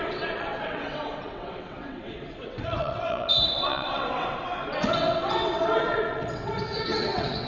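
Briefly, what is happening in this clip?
Basketball game sounds in a large gym: indistinct players' and spectators' voices.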